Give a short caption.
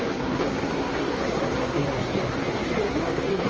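Rocky forest stream rushing and splashing over boulders in small cascades, a steady rush of water.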